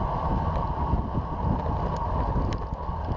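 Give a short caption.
Steady rush of wind on a bike-mounted camera's microphone and road-bike tyres rolling on asphalt at racing speed, with a few faint clicks.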